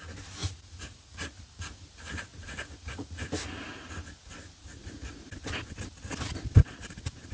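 Fountain pen stub nib scratching lightly across Rhodia paper in short, irregular strokes as words are written, with one sharper tick about six and a half seconds in.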